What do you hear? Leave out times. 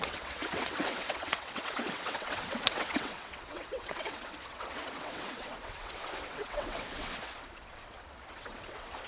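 Shallow river water splashing and sloshing around a wading angler's legs and a landing net held in the current, with many small, irregular splashes over the steady rush of the river as a hooked coho salmon is brought toward the net.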